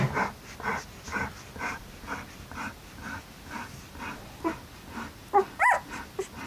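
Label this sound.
dog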